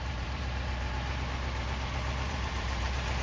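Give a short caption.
A few clicks and knocks.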